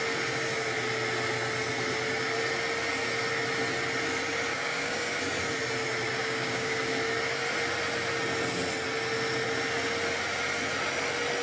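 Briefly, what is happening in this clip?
Electric drill driving a homemade disk sander, its motor running at a steady pitch while a plywood piece is sanded against the spinning sanding disc.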